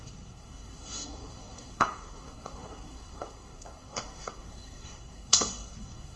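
Metal parts of a Daikin scroll compressor being fitted by hand into its steel shell: a few scattered clicks and light knocks, one about two seconds in and the sharpest about five and a half seconds in.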